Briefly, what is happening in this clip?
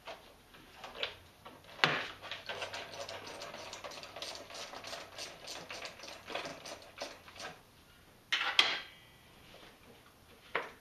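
Plastic air filter box being worked loose and lifted out of an engine bay by hand: several sharp knocks and clunks.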